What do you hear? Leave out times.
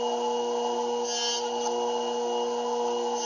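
Table saw running steadily while box-joint slots are cut in a wooden board.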